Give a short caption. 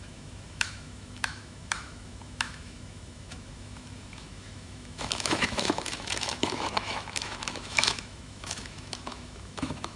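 Packaging being handled while a small white portable speaker is unboxed.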